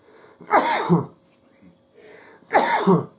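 A man coughing twice into his cupped hands, the two loud coughs about two seconds apart.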